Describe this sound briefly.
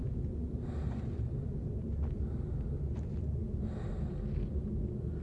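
Steady low wind rumble in open country.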